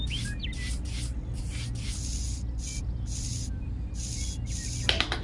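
Small hand trowel scraping across fine sand as it is smoothed flat, in a run of short strokes about two a second. A quick burst of clicks comes near the end.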